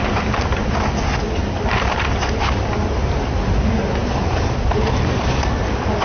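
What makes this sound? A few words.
vegetable peeling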